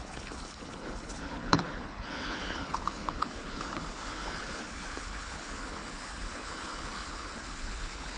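A sharp click, then cola poured from a plastic bottle into a mug: a steady fizzing trickle with a few small clicks, stopping suddenly near the end.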